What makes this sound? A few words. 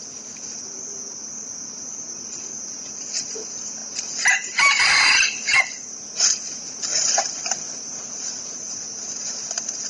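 rooster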